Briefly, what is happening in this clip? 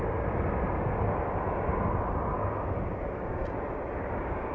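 Heavy wind buffeting the microphone.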